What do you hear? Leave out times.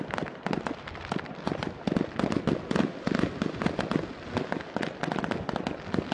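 Fireworks display going off in a dense, continuous barrage of bangs and crackles.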